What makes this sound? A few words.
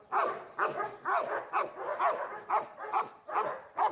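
dog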